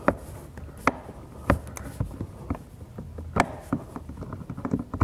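Plastic retaining clips in a BMW 4 Series door being pried and popped out with a metal panel removal tool: a handful of sharp clicks and taps at irregular intervals.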